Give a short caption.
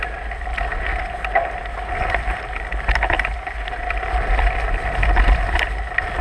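Mountain bike ridden over a dirt singletrack: continuous rattle and knocking of the bike over the rough ground, with tyre noise and a steady low rumble of wind on the microphone.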